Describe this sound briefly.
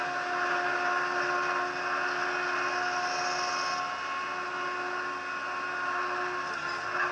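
TCM 706 compact loader's engine running.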